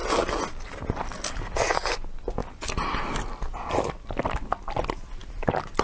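Close-miked slurping of noodles and chili broth from a paper cup, in several separate slurps about a second apart, with chewing clicks between.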